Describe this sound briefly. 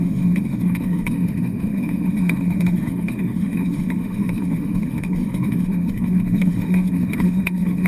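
Steady rumble of a dog-pulled rig rolling over wet beach sand, heard through a camera mounted on the rig frame, with light rattles and clicks scattered throughout.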